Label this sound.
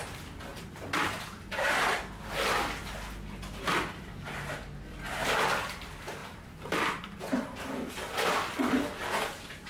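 concrete work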